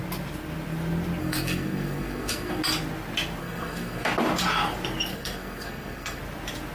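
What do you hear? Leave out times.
Cutlery clinking and scraping against dishes during a meal.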